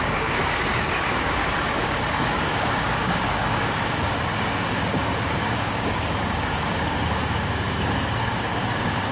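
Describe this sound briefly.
Class 165 diesel multiple unit pulling away under power, its underfloor diesel engines working with wheel and rail noise.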